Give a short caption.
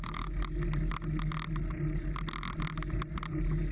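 Vehicle engine drone and tyre road noise while driving at a steady speed on a rough, packed-snow road, with many small knocks and rattles from the bumps. The engine note holds steady, without revving up or down.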